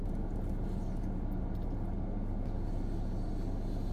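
A car's engine idling, heard from inside the cabin: a steady low hum that does not change.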